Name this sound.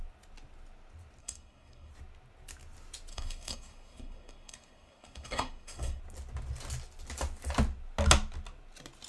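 card handling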